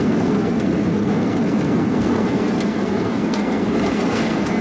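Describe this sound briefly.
Cabin noise of a Boeing 737 rolling out on the runway just after landing.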